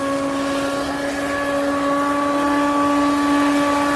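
Electric motor of a Thunder Tiger Desperado RC catamaran speed boat running at a steady speed: a steady whine of unchanging pitch over a hiss.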